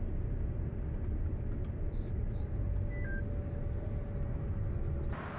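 Steady low rumble of a CLAAS Lexion 8800 combine harvester working, heard from inside its cab, with a faint steady whine. A little after five seconds it cuts abruptly to an even hiss.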